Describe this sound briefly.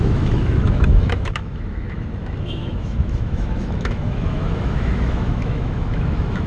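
Steady low rumble of vehicle engines and traffic.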